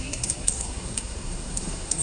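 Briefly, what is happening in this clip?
Small songbirds calling outdoors.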